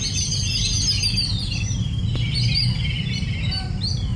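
Many small birds chirping at once, quick overlapping high chirps that thin out after about three seconds, over a low steady rumble.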